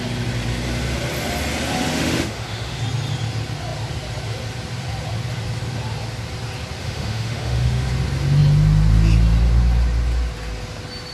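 An engine running, with a low rumble that swells louder about seven and a half seconds in, rises slightly in pitch, then drops away shortly before the end. A short hiss comes about one and a half seconds in.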